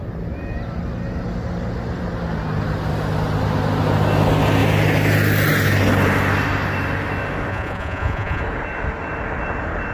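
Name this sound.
car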